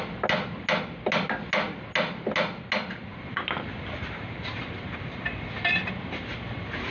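A slide hammer on a puller bolted to a truck's rear wheel hub, struck about ten times at a steady two to three blows a second, each a sharp ringing metal knock, followed by a few lighter clinks near the end. The hub is being pulled off to replace a leaking hub seal.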